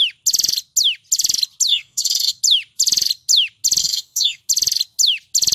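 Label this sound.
hill prinia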